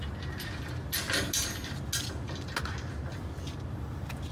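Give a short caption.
Metal clinks and clicks of bolts, washers and nuts being handled and fitted into a steel bracket.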